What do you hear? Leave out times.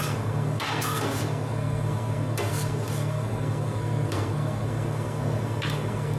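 Metal spatulas chopping and scraping frozen ice cream mixture on a steel cold plate.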